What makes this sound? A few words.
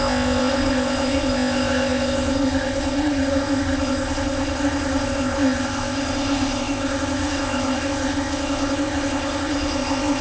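router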